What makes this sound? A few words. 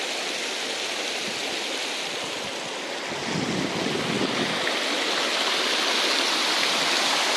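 river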